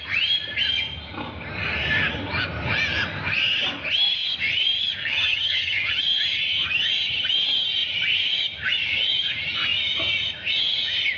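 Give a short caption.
Piglet squealing in distress as it is held by the legs for castration.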